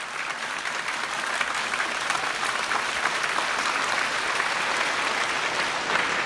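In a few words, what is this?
audience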